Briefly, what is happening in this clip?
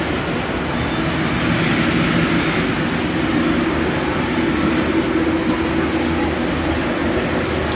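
Steady indoor din of a busy buffet restaurant: a low machine hum under faint indistinct voices.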